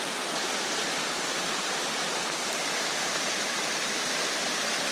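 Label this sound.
river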